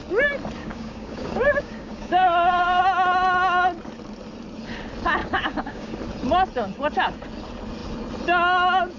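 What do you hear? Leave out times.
Mountain bike rolling down a dirt singletrack, with steady tyre rumble and wind on the microphone.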